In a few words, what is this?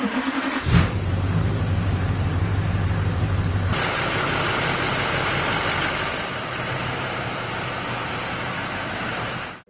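diesel engine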